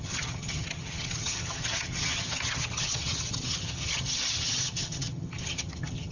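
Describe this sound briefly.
Construction paper rustling and crinkling as paper strips are threaded over and under the slits of a paper loom and pushed into place, in irregular rustles and scrapes.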